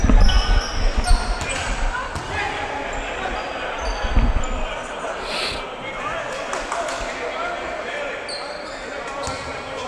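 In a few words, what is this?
buzzer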